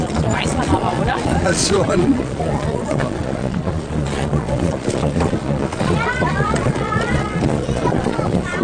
Kids and parents waiting for the public ice skating place will be opened.
Karlsruhe, Germany, 15 January 2019, 00:18